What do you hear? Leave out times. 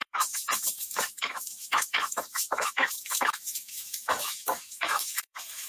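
A wooden spatula knocking and scraping against a nonstick frying pan as minced garlic is stirred, in quick irregular clicks.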